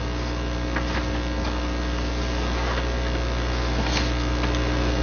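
Steady electrical mains hum in the microphone and recording chain, with a few faint ticks scattered through it.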